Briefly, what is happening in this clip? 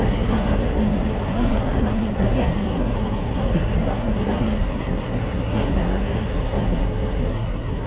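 KiHa 40 series diesel railcar running along the line: a steady low rumble of engine and wheels, with scattered clicks of the wheels over rail joints.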